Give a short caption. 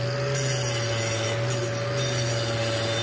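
Angle grinder fitted with a dust shroud grinding a concrete floor, running continuously, its pitch wavering up and down as it is pushed over the surface.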